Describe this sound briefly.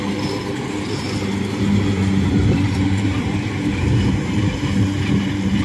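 Kubota DC-70 rice combine harvester running steadily while it cuts and threshes, its diesel engine holding a constant speed with a steady drone.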